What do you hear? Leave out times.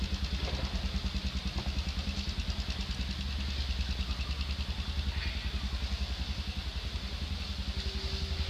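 A small engine idling steadily nearby, a low, rapidly pulsing rumble, with a faint high chirring above it.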